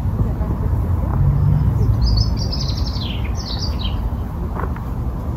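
A songbird gives a few quick, falling chirps about one and a half to three and a half seconds in, over a steady low background rumble.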